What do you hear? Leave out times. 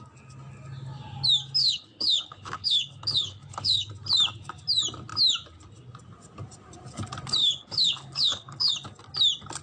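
Red junglefowl chick giving loud distress peeps.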